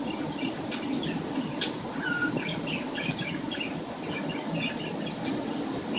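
A cat rolling and pawing at a catnip ball on a rug: faint scratching and rustling with scattered faint high chirps, and three sharp clicks, the loudest near the end.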